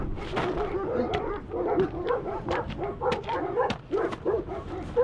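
Several dogs barking and yelping, short overlapping calls in quick succession.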